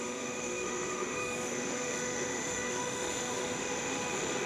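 TYM T264 compact tractor's diesel engine running steadily under heavy load, driving a five-foot PTO rotary tiller buried deep in the soil.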